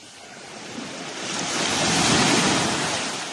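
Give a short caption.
Small ocean waves washing in and drawing back over a sandy beach at the water's edge.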